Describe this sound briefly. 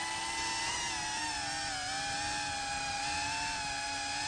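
FPV quadcopter's electric motors and propellers whining steadily, the pitch wavering slightly up and down as the throttle changes.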